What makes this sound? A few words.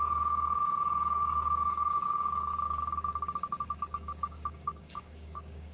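spinning wheel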